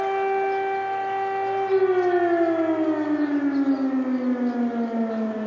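Air-raid warning siren sounding a steady tone, then about one and a half seconds in starting to wind down, its pitch falling slowly while the level wavers. It signals an air-raid alert.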